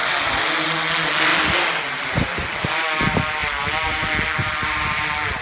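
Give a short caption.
DJI Inspire quadcopter's rotors buzzing as it hovers and manoeuvres close by, the pitch wavering up and down as the motors change speed.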